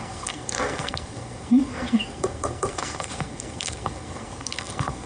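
Shih tzu licking and smacking its lips: a faint, irregular string of soft wet clicks.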